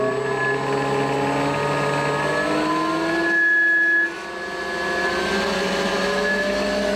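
Electric drive motor of a stator test bench spinning a flywheel and stator, a steady whine whose pitch rises slowly as the RPM is turned up. It gets briefly louder a little before halfway, then drops suddenly in loudness.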